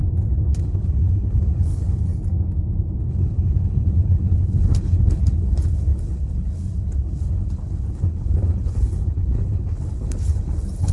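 Steady low rumble of a taxi's engine and tyres heard inside the cabin while driving down a rough, narrow country road, with a few faint light clicks and rattles.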